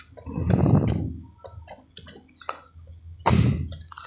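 Hand-lever grease pump being worked to force grease through a hose into the grease nipple of a truck's leaf-spring shackle. There are light irregular clicks, with a short noisy rush about a second in and a sharper one near the end.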